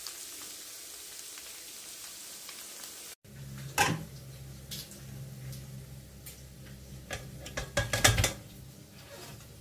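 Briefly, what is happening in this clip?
Diced smoked bacon and sliced sausages sizzling in a frying pan, with occasional small clicks.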